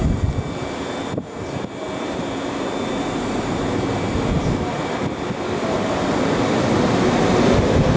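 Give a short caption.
A Transport for Wales Class 197 diesel multiple unit running into the platform.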